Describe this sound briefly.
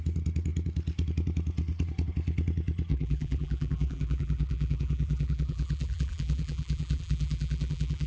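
Suzuki Raider 150 single-cylinder four-stroke engine, bored out to 235cc and fitted with an MRBA racing exhaust pipe, idling steadily, warming up just after a morning cold start.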